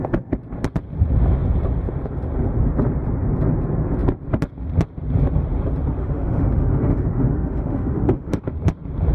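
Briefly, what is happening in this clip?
Aerial fireworks shells going off in a display: repeated sharp bangs over a continuous low rumble of distant bursts.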